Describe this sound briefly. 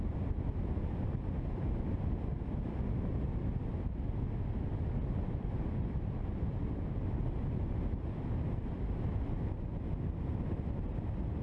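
Alfa Romeo 33 driving at a steady pace: a steady rush of tyre and wind noise over the engine, with wind buffeting the microphone.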